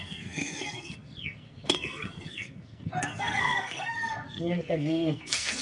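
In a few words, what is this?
frying onions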